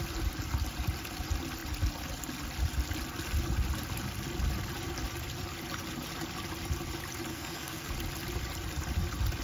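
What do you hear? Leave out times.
Steady rushing noise of running water, with irregular low thumps and bumps through it.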